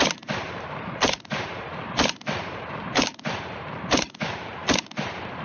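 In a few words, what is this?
rifle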